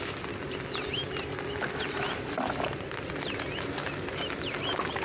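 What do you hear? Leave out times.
Water splashing, pouring and dripping off a fine mesh fishing net as it is lifted and gathered in shallow floodwater, coming in several irregular bursts with quieter trickling between.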